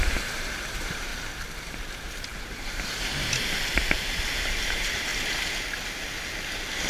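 Small sea waves washing in over a rocky, pebbly shore: a steady hiss of foaming water that swells about halfway through, with a couple of small knocks.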